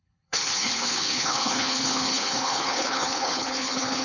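Prestige PEX 1.0 350-watt bullet blender switched on about half a second in, its motor spinning up and then running steadily at full speed while the blade grinds roasted gram and cardamom to powder in the spice jar.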